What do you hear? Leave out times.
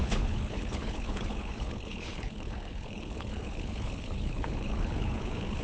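Mountain bike being ridden along a dirt trail: steady tyre and wind noise with scattered rattles and clicks from the bike.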